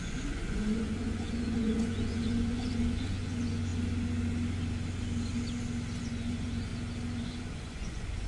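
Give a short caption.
Outdoor ambience with a steady low rumble.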